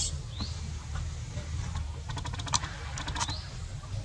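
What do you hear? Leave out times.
Light, irregular clicks and taps.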